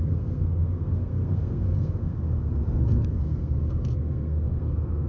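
A car travelling along a road, heard from inside: a steady low rumble of road and engine noise.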